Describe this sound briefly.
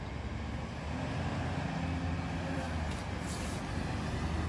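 Garbage truck's diesel engine running as the truck drives closer, growing steadily louder, with a few brief hisses.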